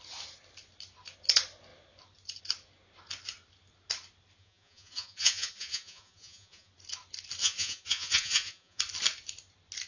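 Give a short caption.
A half-diamond lock pick and tension wrench working the five-pin cylinder of a Burg Wachter Sapphire 121 CS 50 laminated padlock: faint, irregular metallic clicks and scrapes as the pick moves over the pins.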